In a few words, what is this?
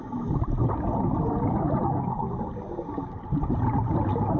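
scuba bubbles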